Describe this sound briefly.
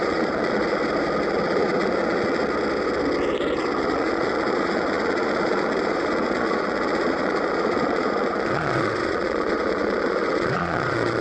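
Enduro dirt bike engine running while riding over a steady rushing noise.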